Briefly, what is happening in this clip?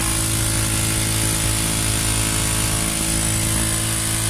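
Ingco electric demolition hammer running steadily, its chisel bit hammering into a concrete slab.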